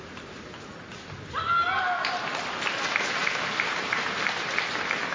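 Table tennis ball clicks during a rally, then about a second and a half in a player's short shout as the point is won, followed by arena crowd applause and cheering with a regular clapping beat of about three claps a second.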